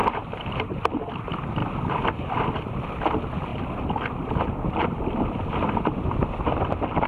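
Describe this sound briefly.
Water rushing and splashing along the bow of a Topper Topaz sailing dinghy driving fast through chop, with wind buffeting the bow-mounted camera's microphone. Irregular slaps of spray and chop hit throughout over the steady rush.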